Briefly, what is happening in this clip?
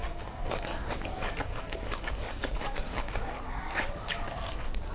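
Close-up mouth sounds of someone eating rice and curry by hand: wet chewing and lip smacking, a steady run of small clicks.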